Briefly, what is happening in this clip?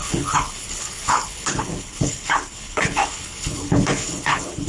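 Wooden spatula stirring and tossing boiled instant noodles into masala in a nonstick kadai: quick scraping and knocking strokes against the pan, over a faint sizzle of frying.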